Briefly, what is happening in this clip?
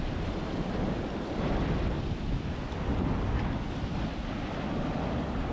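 Ocean surf washing and breaking over a rocky shore, heard as a steady noisy wash, with wind noise on the microphone.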